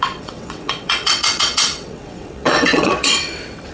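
A metal spoon tapping and scraping brown sugar out of a small stainless steel bowl into a saucepan, a quick run of clinks. About three seconds in comes a clatter with a short metallic ring as the bowl and spoon are set down on the stovetop.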